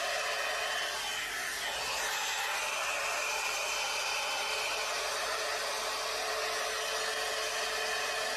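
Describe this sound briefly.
One-step hot-air brush hair dryer running steadily, a continuous rush of air with a steady hum, on its high setting, which is loud.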